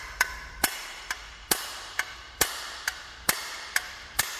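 Hammer blows at a steady pace, about two a second, on the end of a STIHL FS 220 brushcutter's crankshaft, driving the shaft out to split the crankcase halves.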